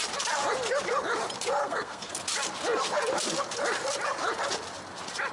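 Excited dog yipping and whining in quick short high calls, several a second, with a few sharp knocks among them.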